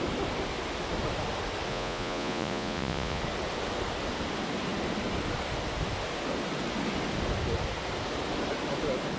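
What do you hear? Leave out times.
Steady rush of a waterfall plunging into its pool, an even, unbroken noise.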